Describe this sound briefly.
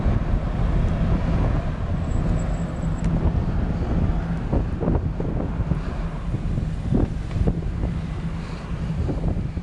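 Wind rushing over the microphone of a camera on a moving bicycle's handlebars, mixed with road noise and passing car traffic, with a few small knocks.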